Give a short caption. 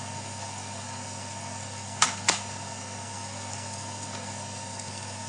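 Metal spoon stirring onions and spices in a frying pan.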